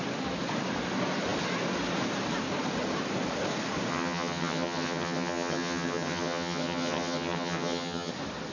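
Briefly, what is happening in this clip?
Pingxi Line diesel railcar train passing close by.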